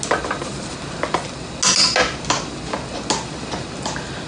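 Light clicks and taps of dishes and utensils being handled, with two sharper knocks about two seconds in.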